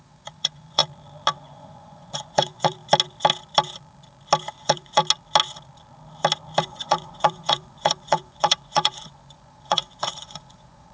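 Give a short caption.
Great tit pecking at the wooden inside of a nest box.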